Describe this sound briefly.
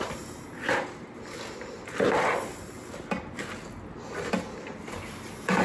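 Serving spoon tossing shredded cabbage, carrots and onion in a large plastic Tupperware bowl.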